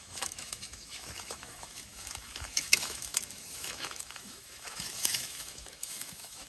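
African elephant moving through a dead tree's branches: irregular cracks and snaps of twigs and wood with leafy rustling, the sharpest snap about two and a half seconds in.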